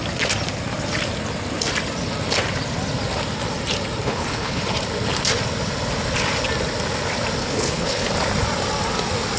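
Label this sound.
rushing water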